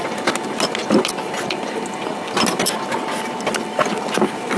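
Scattered small clicks and taps of a screwdriver, loose screws and the plastic housing of a motorized ball valve's actuator being handled during disassembly, with a louder cluster of clicks about two and a half seconds in.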